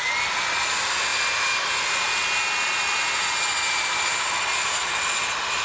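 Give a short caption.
Corded electric drill spinning a 3M wheel-restoration sanding pad against an alloy car wheel to take off tarnish and rust.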